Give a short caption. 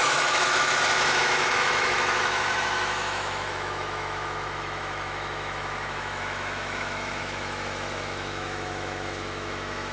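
The 2.2-litre F22A four-cylinder engine of a 1992 Honda Prelude idling steadily with the hood open.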